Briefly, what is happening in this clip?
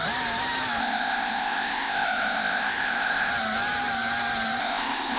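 FPV quadcopter's brushless motors whining loudly, the pitch rising and falling with the throttle.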